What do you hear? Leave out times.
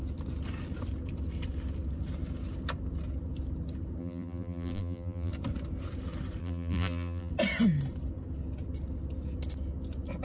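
Steady low hum of a car's idling engine and air conditioning inside the cabin, with small scattered rustling and handling sounds.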